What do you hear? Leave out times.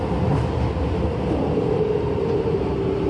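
Tokyo Metro 2000 series subway train running, its Toshiba all-SiC inverter and permanent-magnet synchronous motors humming under steady wheel-on-rail noise, with a few sharp clicks.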